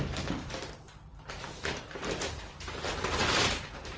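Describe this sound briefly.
Irregular rustling and scraping from hands working with potting soil and its bag during repotting.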